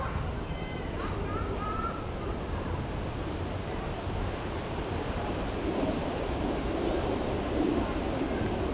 playground ambience, berlin, weinbergspark
Berlin, Germany, 18 July 2011